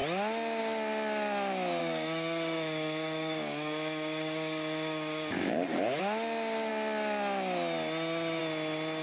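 Small two-stroke petrol chainsaw, mounted in a vertical chainsaw mill, running steadily as it rips lengthwise down through a log. Twice, at the start and about five and a half seconds in, its pitch dips sharply and climbs back up.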